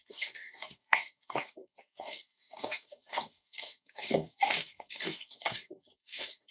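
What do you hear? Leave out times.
Yellow Labrador retriever chewing, biting and licking a block of raw beef and chicken.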